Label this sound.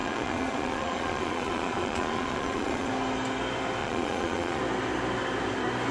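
vacuum cleaner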